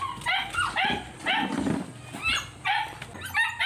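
Dog yipping over and over, short high yelps two or three a second.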